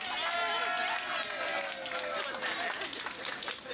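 Two riders' voices laughing and exclaiming without clear words, including one long drawn-out cry that falls slowly in pitch, with a few light clicks.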